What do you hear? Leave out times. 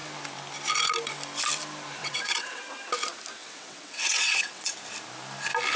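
Dry sticks and branches of firewood knocking and clattering against each other as they are handled and laid onto a stack, in irregular sharp clacks.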